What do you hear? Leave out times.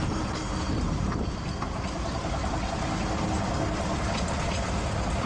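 A small 2 ft gauge steam locomotive working past with a train of passenger coaches: steam hissing from the engine, and the wheels clicking over the track as the coaches roll by.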